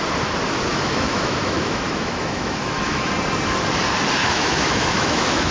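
Ocean surf breaking and washing up over the sand in a steady rush, swelling a little in the second half.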